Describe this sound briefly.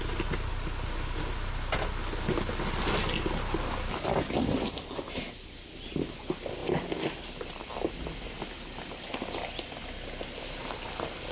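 A Jeep Gladiator Rubicon crawling an off-road trail: the engine runs steadily at low speed under irregular crunches, knocks and scrapes from the tyres and chassis over rock and mud.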